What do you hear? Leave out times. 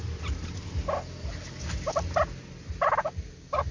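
Birds feeding at a seed bottle on a wooden stump.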